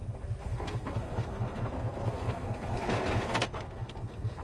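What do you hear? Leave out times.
Belt-driven 1910 Columbia hay baler running off a Farmall H tractor.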